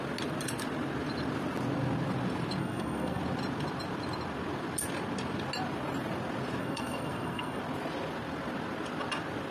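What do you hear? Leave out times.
A few light metal clinks of hand tools on metal over a low steady background.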